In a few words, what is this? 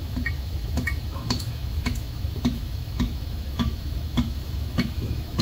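oil bottle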